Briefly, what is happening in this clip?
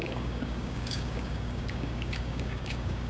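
A person drinking from a large water bottle.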